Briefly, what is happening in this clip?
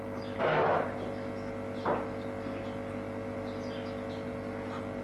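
Steady electrical hum made of several constant tones.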